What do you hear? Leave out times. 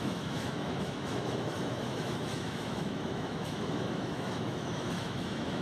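A GB Railfreight freight train's covered hopper wagons rolling past through an underground station: a steady, continuous rumble of wheels on rail with no letup.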